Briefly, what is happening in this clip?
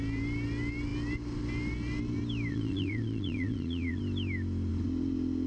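Motorcycle alarm siren, set off with its panic button while riding, cycling through its tone patterns.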